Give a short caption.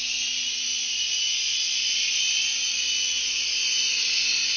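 Syma S110G mini coaxial RC helicopter in flight: the steady high whine of its small electric motors and spinning rotors. The pitch wavers a little now and then as it is steered.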